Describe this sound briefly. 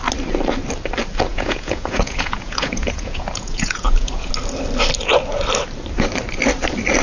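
Close-miked biting and chewing of crunchy breaded fried food eaten from a skewer: a steady run of crisp crunches and crackles, without pause.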